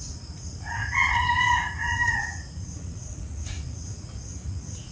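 A rooster crows once, faintly: a single pitched call lasting about two seconds, starting about a second in, over a steady high chirring of crickets.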